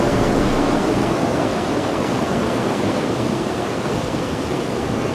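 Steady rushing wash of ocean surf at a coastal sea cave, even and unbroken, fading very slightly over the few seconds.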